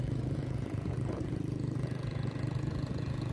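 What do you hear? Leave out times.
Small motorcycle engine running steadily as the bike is ridden, heard from on the bike itself.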